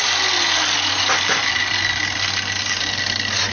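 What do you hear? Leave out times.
4.5-inch angle grinder with a cutoff disc coming off a cut through thin sheet metal and winding down after switch-off.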